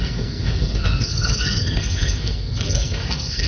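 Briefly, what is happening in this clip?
Outdoor forest ambience: a faint steady high insect drone over a low rumble.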